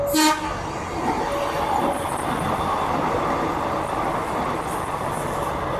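KCJB feeder train sounding a short horn toot under half a second in, then passing close by with a steady rolling noise.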